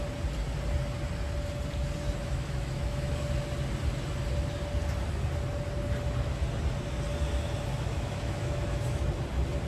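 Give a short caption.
Steady low rumble of street traffic, with a constant humming tone over it.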